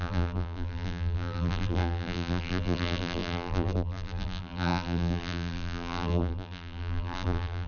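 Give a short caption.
Mountain bike ridden along a dirt forest trail: a steady rush of wind buffeting the camera microphone over the tyres on dirt, with frequent small rattles and clicks from the bike over bumps.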